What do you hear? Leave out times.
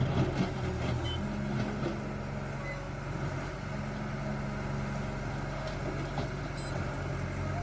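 Caterpillar crawler excavator's diesel engine running steadily, its note rising and falling as the hydraulics are worked.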